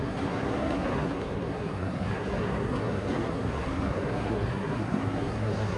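R68 subway cars of a D train rolling slowly through curved switches: a steady rumble of steel wheels on rail with clicks over the joints, and a faint, brief high wheel squeal near the end.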